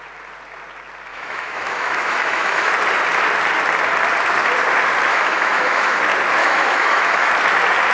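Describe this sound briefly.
Applause from a large roomful of legislators clapping.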